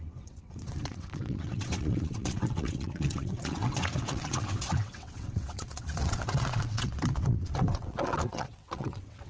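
A wet fishing net being handled as fish are freed from it and dropped into a wooden boat, giving a run of irregular knocks, rustles and splashes. It is loudest near the end, then goes quieter.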